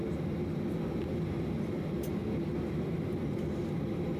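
Inside the cabin of a Boeing 737-800 taxiing after landing: a steady, even rumble from its CFM56-7B engines at taxi power, with a steady low hum running through it. A faint click about two seconds in.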